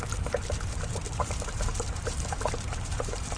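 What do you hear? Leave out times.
Water pouring and trickling steadily into a small rock-lined pond, with many small drips and splashes scattered through it.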